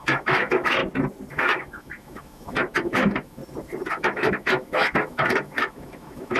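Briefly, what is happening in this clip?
Roofing tongs gripping and bending the top edge of a galvanized steel flashing sheet: a run of irregular metallic clicks and crinkles as the thin metal is worked over.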